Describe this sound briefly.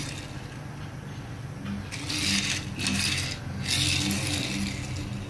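Small die-cast toy cars rolling across a tiled floor, their wheels rattling in several short runs, over a steady low hum.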